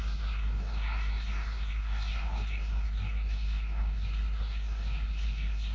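Domestic chicks peeping without pause, a quick string of short high peeps that fall in pitch, over a steady low hum.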